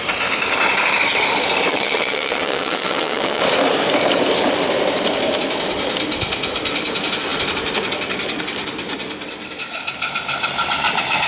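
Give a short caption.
Roundhouse Fowler live-steam garden-railway locomotive running with a short passenger train, its exhaust a rapid, even chuffing with wheels clicking on the rails.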